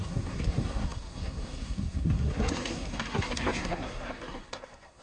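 Mountain bike riding fast down a dirt woodland trail: wind buffeting the microphone over the rumble of tyres on the dirt, with many sharp clacks as the bike hits bumps and roots. The noise fades out over the last second or so.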